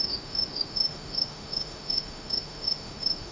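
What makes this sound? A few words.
cricket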